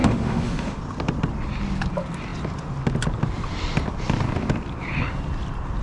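Wind rumbling on the microphone and water lapping against a kayak hull, with scattered sharp clicks and ticks.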